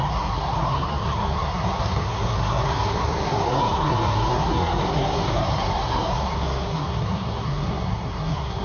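Steady rumbling background noise, even throughout with no distinct knocks or clicks; the paint roller on the glass is not picked out.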